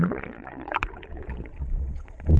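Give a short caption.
A swimmer splashing at the surface.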